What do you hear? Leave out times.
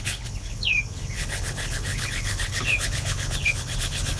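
Bamboo being sanded.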